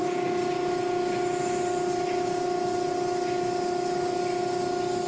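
Automatic car wash machinery switching on with a sudden, steady mid-pitched electric hum, heard from inside the car over the constant hiss of water and cloth strips on the car.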